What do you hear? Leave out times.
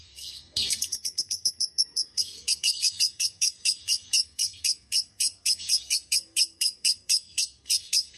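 Lovebird singing 'konslet' style.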